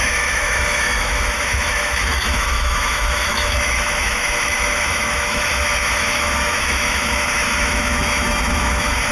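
Wind buffeting an action-camera microphone: a ragged low rumble under a steady hiss, with two brief knocks about two and three seconds in.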